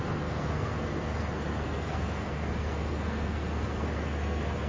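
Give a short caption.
Engine of a rice harvesting machine running steadily in the field, a low drone.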